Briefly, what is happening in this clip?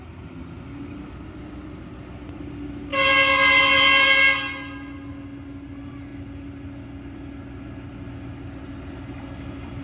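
BB 303 diesel-hydraulic locomotive.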